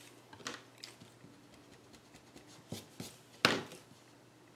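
Pen writing on a paper worksheet: a few short scratchy strokes, the sharpest and loudest about three and a half seconds in.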